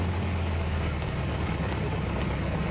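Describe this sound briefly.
Piper PA-28-181's four-cylinder Lycoming O-360 engine and propeller droning steadily, heard inside the cabin at low power.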